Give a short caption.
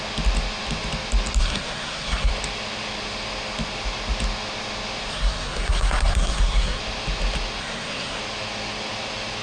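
Computer keyboard typing in short bursts.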